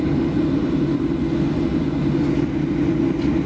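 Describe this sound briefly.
Inside the cabin of a Boeing 737-800 taxiing: the steady drone of its CFM56-7B turbofan engines at taxi power, a constant low hum with no marked rise or fall.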